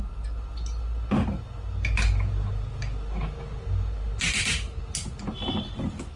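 Glass wine bottle set down on a wooden tabletop with one sharp knock about one and a half seconds in, then a short cluster of knocks and handling clatter about four and a half seconds in.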